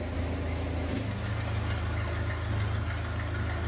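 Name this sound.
car exhaust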